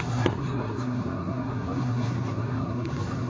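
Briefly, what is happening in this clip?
A steady electrical hum with a few faint light clicks.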